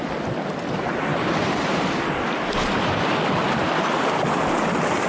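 Small waves washing steadily against a rocky shoreline, growing a little louder after about a second.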